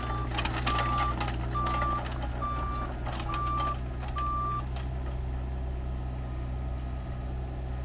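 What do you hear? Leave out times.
Bobcat E20 mini excavator's 13.9 hp diesel engine running steadily while the hydraulics work the boom and bucket.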